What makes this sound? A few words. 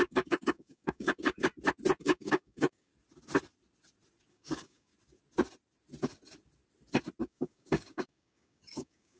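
knife chopping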